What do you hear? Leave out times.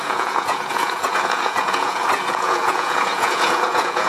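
Steam roller running and moving slowly forward over gravel, giving a steady, dense mechanical clatter.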